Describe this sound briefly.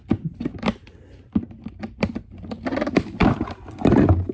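Plastic toy-kit pieces and their packaging being handled: scattered clicks and snaps.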